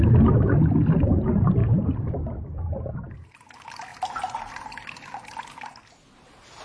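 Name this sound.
meltwater stream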